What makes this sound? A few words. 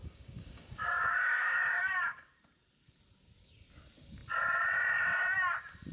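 dinosaur sound effect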